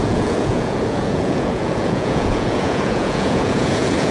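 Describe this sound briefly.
Ocean surf washing up a beach over sand and rocks.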